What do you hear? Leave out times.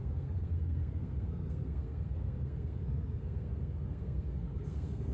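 Tokyu city bus heard from inside the cabin while under way: a steady low rumble of engine and road noise.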